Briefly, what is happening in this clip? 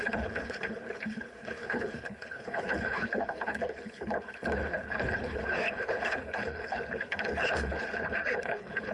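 Wind and water noise aboard a small sailing dinghy under way, with irregular low buffets of wind on the microphone.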